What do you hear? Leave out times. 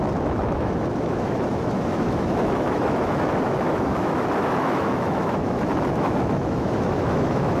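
Airflow rushing over a helmet-mounted camera's microphone during a descent under an open parachute canopy, a steady rushing hiss.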